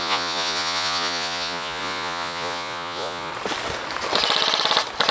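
Airsoft electric rifle firing on full auto close by: about four seconds in, two loud bursts of rapid, evenly spaced shots in quick succession. Before them, fainter rapid ticking of airsoft fire further off.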